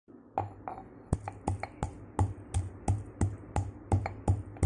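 Marble pestle pounding whole black peppercorns, cumin and coriander seeds in a marble mortar: a steady run of sharp knocks, about three a second, starting about half a second in.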